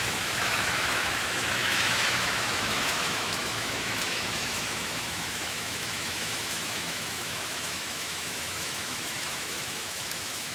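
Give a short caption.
Steady outdoor rain falling in a residential area.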